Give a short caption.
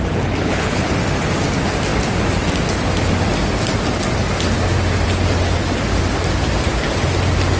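Heavy rain falling steadily on wet paving and open water, a continuous hiss, with a low fluttering rumble underneath.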